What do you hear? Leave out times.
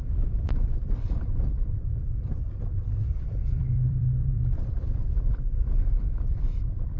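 A vehicle driving on a dirt forest road: a steady low engine and road rumble, with scattered knocks and rattles from bumps in the road.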